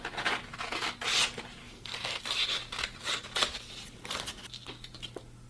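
Sandpaper rubbed by hand along a hardened steel cleaver blade, a series of short rasping strokes at about two a second.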